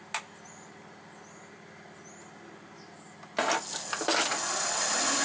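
Inverter-driven three-phase motor starting up about three and a half seconds in with a couple of knocks, then running steadily as it spins a Myford Super 7 lathe's spindle and chuck through its belt and pulleys. Before that there are only two small clicks.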